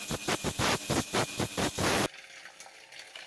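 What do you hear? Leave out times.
Electric kitchen mixer grinder grinding grated coconut and green chillies with water into a paste.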